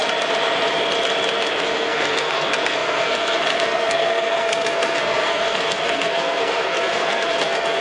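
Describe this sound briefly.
An MTH O gauge model Norfolk Southern diesel locomotive pulling a string of freight cars along three-rail track. It makes a steady, even running sound of motor and rolling wheels with a constant hum.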